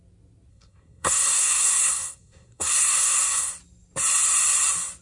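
Three bursts of compressed air hissing from a shop air nozzle, each about a second long with short gaps, starting about a second in. The air is blown into the Ford C4 front pump's feed passage to apply the direct clutch piston for an air check of clutch pack clearance.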